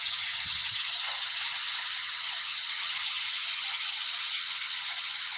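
Fish steaks frying in hot oil in a kadai: a loud, steady sizzle.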